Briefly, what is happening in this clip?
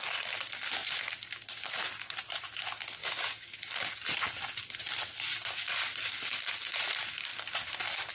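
Strip of joined clear plastic sachets of round diamond-painting drills crinkling and crackling as it is unrolled and held up, an irregular rustle of handled plastic throughout.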